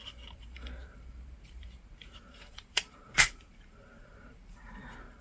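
Plastic lens cover being pressed onto a Ulanzi GoPro Hero 8 vlog case: faint handling rustle, then two sharp plastic clicks about half a second apart midway as the cover snaps into place.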